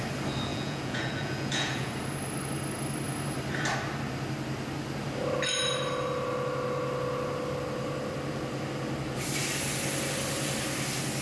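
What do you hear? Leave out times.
CNC lathe machining a steel shaft: a steady machine hum throughout.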